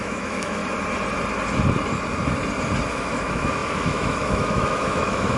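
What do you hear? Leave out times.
Diesel locomotive engines working uphill out of sight: a steady drone with a faint high whine, growing louder.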